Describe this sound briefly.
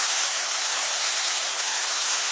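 River rapids rushing over rocks.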